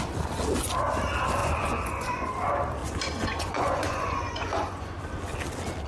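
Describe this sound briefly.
People eating instant noodles with chopsticks: slurping and chewing, with several sharp clicks of chopsticks against the bowls and pan. Short, wavering high whining tones come and go.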